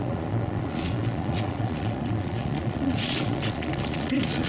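Scuffling and rustling as a capybara rears up against a crouching man's shirt and shoulder, with a short rising sound near the end and faint high chirps in the background.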